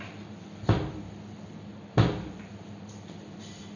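Wooden kitchen cabinet doors knocking shut twice, about a second and a half apart, the second knock louder.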